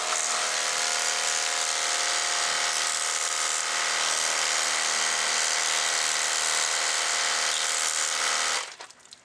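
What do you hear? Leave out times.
Pressure washer running, a steady motor-and-pump hum under the hiss of the water jet spraying onto a boat's outboard bracket.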